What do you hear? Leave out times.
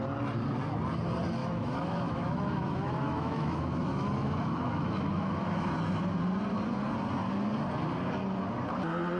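A pack of banger racing cars running together on the track, many engines overlapping and rising and falling in pitch as they rev.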